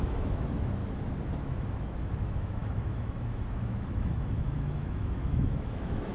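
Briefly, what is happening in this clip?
Outdoor ambience of wind noise on the camera microphone, with road traffic underneath.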